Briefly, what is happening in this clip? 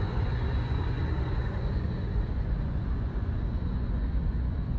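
Semi truck's diesel engine running steadily.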